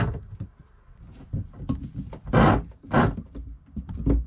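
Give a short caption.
Irregular knocks, thumps and rubbing from a flexible plastic hose being handled and pushed onto a marine toilet's fittings.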